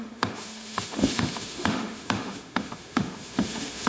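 Kitchen knife chopping a soft banana peel on a plastic cutting board: a string of short knocks of the blade on the board, about two a second and slightly uneven.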